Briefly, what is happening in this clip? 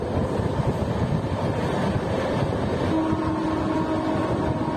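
LHB passenger train coach running at speed, heard from its open door: a steady rumble of wheels on rail and rushing air.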